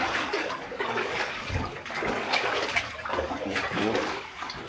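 People wading through water in boots, with irregular splashing and sloshing at every step.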